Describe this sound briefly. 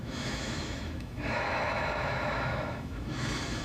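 A woman breathing deeply and forcefully in a paced breathing exercise.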